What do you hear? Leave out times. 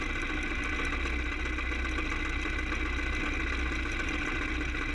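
Small go-kart engine idling steadily while the kart sits still, heard from a camera mounted on the kart's frame, with a heavy low rumble throughout.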